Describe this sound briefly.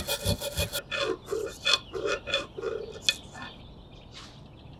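A hand tool worked back and forth against a steel machete blade in rhythmic strokes, with a steady high ring over the strokes.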